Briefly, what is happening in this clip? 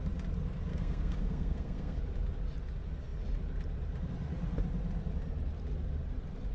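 An old Ford running down the road: a steady low engine and road rumble.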